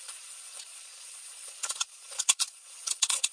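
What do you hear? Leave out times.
Electrical tape being pulled off the roll and wrapped around a small quadcopter frame: irregular short crackling rips, mixed with light clicks as the frame and its parts are handled.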